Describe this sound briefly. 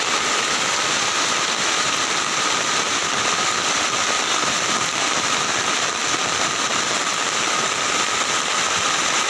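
Heavy rain falling on foliage together with a flooded stream rushing past, a steady, unbroken wash of noise.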